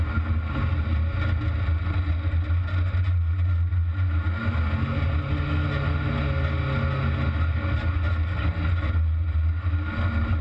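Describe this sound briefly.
Kart cross buggy's engine heard from its onboard camera while racing, running loudly and revving up and down, easing off briefly several times.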